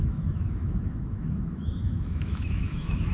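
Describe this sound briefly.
Birds chirping in the background over a steady low outdoor rumble, with a few sharp clicks.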